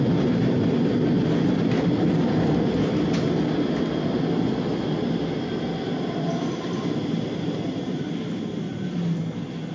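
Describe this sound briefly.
Leoliner tram running along street track, heard from inside at the rear: a steady rumble of wheels on the rails with running-gear noise, and a few sharp clicks.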